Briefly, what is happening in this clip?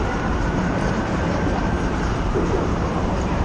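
Steady, dense rumble and hiss of wind and road noise on the microphone of a camera carried by a running runner, with no clear separate events.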